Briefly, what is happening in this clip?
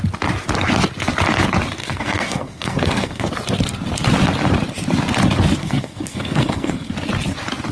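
Cocker spaniel puppies scrambling through a pit of hollow plastic play balls: the balls knock and clatter against each other in quick, irregular clicks, with some crinkling of the plastic sheet beneath.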